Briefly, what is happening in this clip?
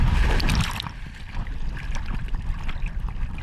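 Lake water splashing around a swimming Labrador.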